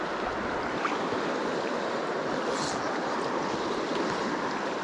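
Creek water rushing steadily over rocks in a shallow riffle, an even wash of sound.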